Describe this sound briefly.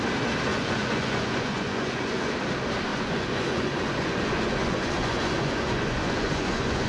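Freight cars of a passing train rolling by steadily.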